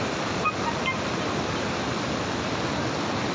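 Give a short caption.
Steady rush of fast-flowing floodwater pouring across a road.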